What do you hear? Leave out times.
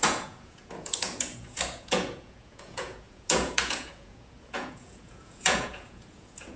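Short, irregular rustles, clicks and knocks of hands unpacking a new Epson EcoTank L3156 printer: blue packing tape being peeled off and the printer's plastic output tray and covers sliding and clicking.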